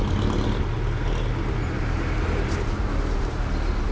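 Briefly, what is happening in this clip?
Street traffic noise with a steady low rumble, heard from a bicycle riding among motor vehicles.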